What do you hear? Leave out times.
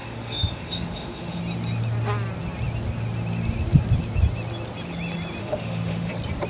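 A low insect buzz that swells and fades, like a fly hovering near the microphone, over a faint steady chirring.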